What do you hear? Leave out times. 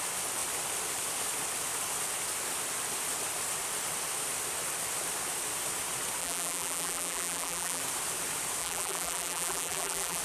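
Small mountain stream rushing steadily, an even, unbroken hiss of flowing water.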